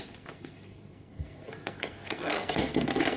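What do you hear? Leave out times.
A cardboard box being opened by hand: scraping, rustling and tearing of the cardboard in several bursts.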